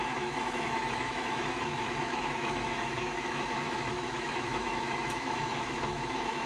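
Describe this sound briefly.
KitchenAid Classic stand mixer switched on at low speed, its motor running steadily with a constant hum while the flat beater turns through batter in the steel bowl.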